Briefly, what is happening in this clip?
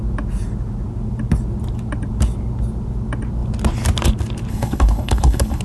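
Computer keyboard typing in bursts.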